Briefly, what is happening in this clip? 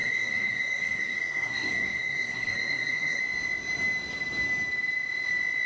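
Billet induction heating furnace running: a steady high-pitched whine from the induction coils, two close tones that sink slightly in pitch, over a continuous rumble of heavy plant machinery.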